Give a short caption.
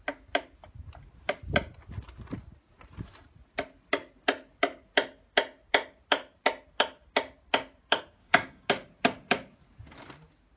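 Hammer driving nails into timber on the side of a deck: a few irregular lighter taps.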